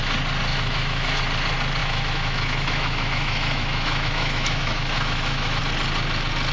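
Cat D6K2 dozer's diesel engine idling steadily.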